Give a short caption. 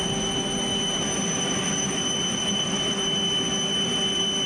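Steady high-pitched jet turbine whine over a low hum, from aircraft engines or an auxiliary power unit running on the ground.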